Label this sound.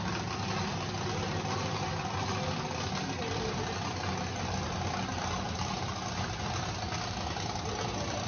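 monster truck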